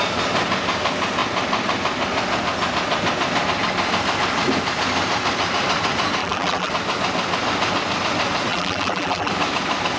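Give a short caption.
Cat 330D L excavator's diesel engine running steadily while it works, a loud, even, fast-pulsing engine sound.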